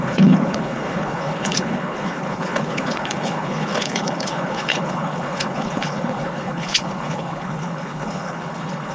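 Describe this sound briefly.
Kitchen shears snipping and clicking as redear sunfish are cut and cleaned: scattered sharp clicks through most of it.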